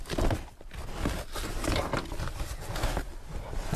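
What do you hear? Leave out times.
Hands working a stiff rubber trim piece and foam padding loose from a car's floor pan by the firewall: irregular scraping, rustling and sharp knocks as the material is pulled and bent.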